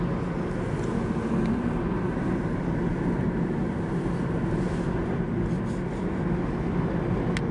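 Steady road noise heard inside a moving car: tyre rumble and engine drone at a constant cruising speed, with a single brief click near the end.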